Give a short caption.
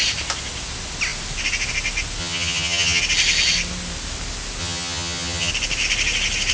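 Eurasian magpies chattering.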